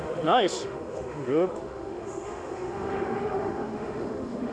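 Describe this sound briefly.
Twin electric motors and propellers of an E-flite EC-1500 radio-controlled cargo plane making a pass.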